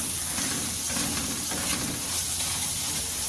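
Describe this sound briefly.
Minced beef sizzling on a hot tawa griddle while a flat metal spatula stirs and scrapes it through.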